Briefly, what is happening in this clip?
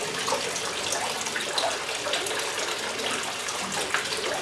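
Tap water running steadily into a metal bucket standing in a water-filled concrete trough, with small splashes and drips as a dog shifts about in the water.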